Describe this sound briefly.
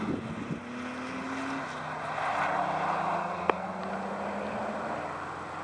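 Subaru Impreza 2.5i's flat-four engine pulling through an S-bend, its note shifting in pitch.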